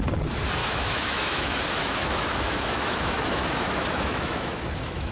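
Quarry rock-face blast: a loud, steady roar of the blast and of shattered rock and debris coming down, loudest at the start and easing off a little near the end.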